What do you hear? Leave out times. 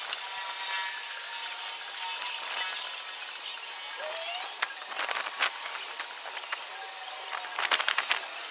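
Outdoor ambience: a steady high hiss.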